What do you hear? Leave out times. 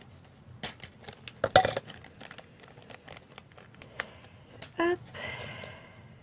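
Small plastic diamond-painting drills and clear plastic trays being handled while the leftover drills are put away: scattered light clicks and taps.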